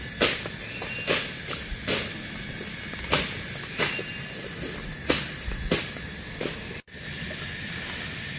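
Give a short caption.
Machete chopping through jungle undergrowth.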